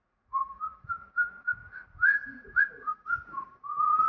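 A person whistling a tune by mouth, starting about half a second in: a quick run of short notes, each with a little upward slide at its start, then a longer held note near the end.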